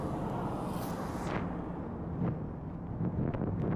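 A leg cast being taken off: a rasping, tearing noise for about a second and a half that then fades, followed by a few light clicks and knocks.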